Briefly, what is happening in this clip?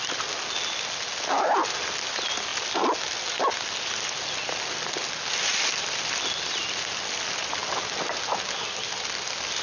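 Dry leaf litter crackling and rustling.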